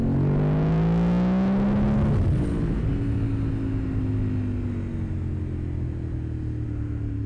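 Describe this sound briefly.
Motorcycle engine running under way.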